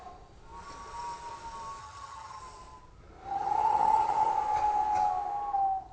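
Whistle-like overtone singing: two long held notes of about two and a half seconds each, the second louder and dipping slightly in pitch at its end, over a breathy hiss.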